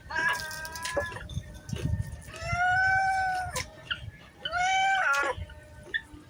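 A domestic cat meowing three times, drawn-out calls that rise and fall in pitch, the middle one the longest, with faint small clicks between them.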